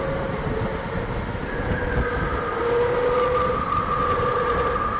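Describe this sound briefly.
Electric go-kart motor whining at speed from the driver's seat over the rumble of the kart on the track, the whine rising and falling in pitch with the throttle through the corners.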